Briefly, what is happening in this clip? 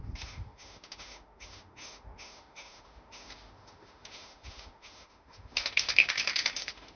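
Aerosol spray paint can spraying in short bursts of hiss, three strong bursts with fainter spraying and rapid ticking between them.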